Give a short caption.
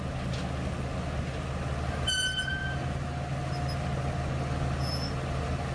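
Bantam truck crane's six-cylinder gasoline engine running steadily as the cable-hoisted boom is lowered, with a steady higher whine alongside for much of the time and a few short high squeals.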